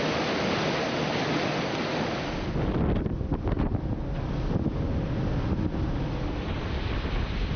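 Wind buffeting the microphone over rushing water and surf. About three seconds in, a bright, even rush gives way to heavier, gusty low buffeting.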